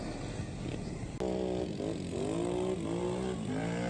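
ATV engines running. About one and a half seconds in, a close quad's engine revving takes over, its pitch dropping and climbing back twice as the throttle is worked.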